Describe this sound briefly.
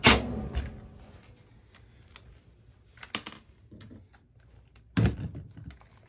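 Cordless drill-driver running screws into the dryer's sheet-metal cover in several short runs.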